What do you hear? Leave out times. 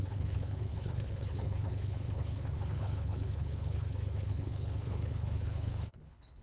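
XtremeAir XA42's Lycoming six-cylinder aero engine running steadily at idle.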